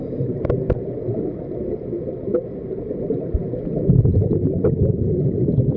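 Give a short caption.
Muffled underwater sound of scuba divers breathing through their regulators, with exhaled bubbles gurgling, heard as a continuous low rumble with a few sharp clicks scattered through it.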